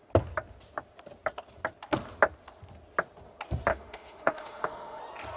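Table tennis rally: a quick run of sharp clicks, the celluloid ball struck by rubber paddles and bouncing on the table, stopping about four and a half seconds in as the point ends. Crowd noise begins to swell near the end.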